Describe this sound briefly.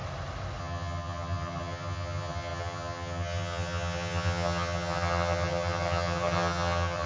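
Heavy diesel engine of construction machinery working under varying load. It builds up and eases off several times.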